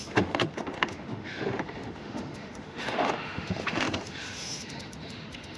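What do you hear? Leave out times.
Fishing gear being handled on a kayak while a hooked fish is played on a spinning reel.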